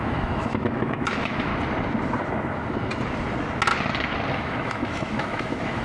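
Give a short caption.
Fireworks going off: a continuous crackle of pops and bangs, with louder bangs now and then.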